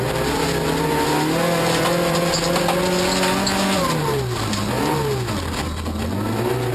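Toyota Corolla rallycross car's engine heard from inside the cabin, pulling hard with its pitch climbing slowly for about four seconds. The note drops away sharply just after that, then climbs again near the end.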